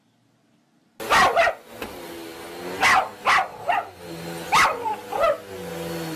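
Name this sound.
dog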